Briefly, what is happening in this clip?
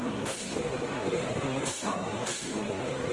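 Automatic cello tape slitting machine running.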